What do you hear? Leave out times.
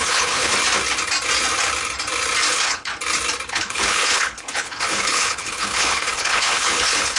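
Manual chain fall (chain hoist) being cranked by its hand chain: a fast, continuous clicking and rattling of chain links and ratchet pawl as it hoists a strapped log and rolls it over on the sawmill bed.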